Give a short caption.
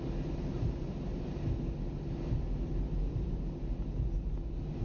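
Airbus A320-214 taxiing at idle thrust, heard inside the cabin: a steady low rumble and hum from its CFM56 engines and rolling gear.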